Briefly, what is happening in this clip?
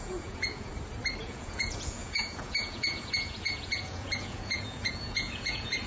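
Squirrel calling.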